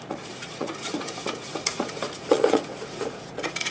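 Hard plastic parts of a hydroponic cloner clicking, tapping and rubbing as the manifold is handled and screwed onto the submersible pump, in irregular short knocks with a brief squeaky rub about two and a half seconds in.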